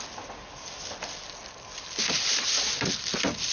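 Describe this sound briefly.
A plastic bag rustling as it is pushed through the swing lid of a plastic trash bin.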